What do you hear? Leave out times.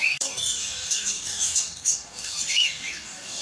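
Many small birds chirping and tweeting together, a chorus of short high calls, with one short call recurring several times.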